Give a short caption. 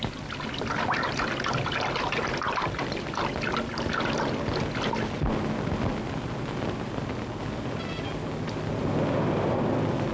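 Street traffic noise with a few short knocks.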